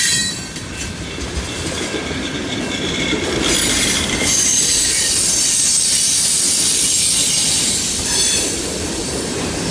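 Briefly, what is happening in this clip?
Freight cars of a Canadian National train rolling past at close range: a steady loud rumble and clatter of steel wheels on the rails, with brief high squeals here and there.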